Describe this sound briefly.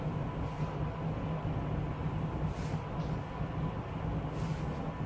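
Steady low machine drone of commercial kitchen equipment, with a faint thin whine running through it. Over it come several soft brushy scrapes as hands work mashed potato and flour together on a steel counter.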